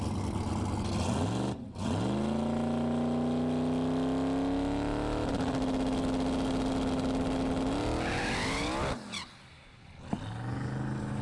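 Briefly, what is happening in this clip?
Drag-racing muscle cars' V8 engines at the starting line, in several short back-to-back clips.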